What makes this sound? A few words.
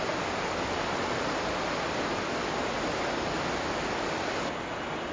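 waterfall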